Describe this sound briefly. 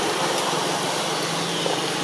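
Road traffic passing: vehicle engines swelling and fading over a steady outdoor background.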